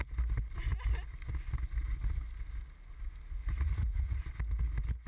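Low rumbling buffeting with many scattered clicks and knocks, the movement and wind noise of a helmet-mounted action camera in its housing.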